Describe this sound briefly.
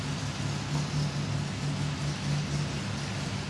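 Fiat 8V's V8 engine idling steadily, a low, even hum.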